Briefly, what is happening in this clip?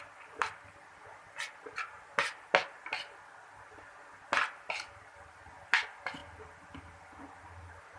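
Eating by hand from a ceramic plate: about a dozen sharp, unevenly spaced clicks and clinks of fingers and food against the plate.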